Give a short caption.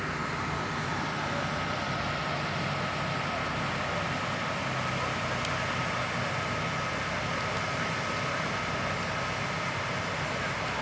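Steady road and engine noise of a vehicle driving, heard from inside it.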